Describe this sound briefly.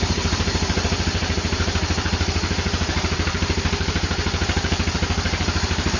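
Sawmill band saw running steadily with a deep, continuous hum while margosa (neem) timber is pushed through the blade.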